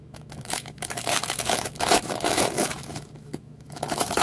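Foil wrapper of a Pokémon trading card booster pack being torn open and crinkled by hand, in irregular rustling bursts starting about a second in, with a short pause about three seconds in.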